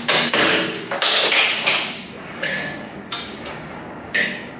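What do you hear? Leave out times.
Irregular metallic clanks and knocks from heavy steel car-lift parts being handled, some ringing briefly.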